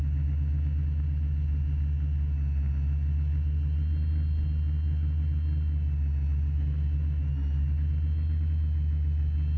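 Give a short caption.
AeroQuad quadrotor's electric motors and propellers running steadily in flight, heard from a camera mounted on the craft: a loud drone with faint high whining tones that waver slightly up and down as the motor speeds adjust.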